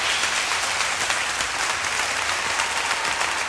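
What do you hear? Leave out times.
A large audience applauding steadily, a dense patter of many hands clapping that starts abruptly.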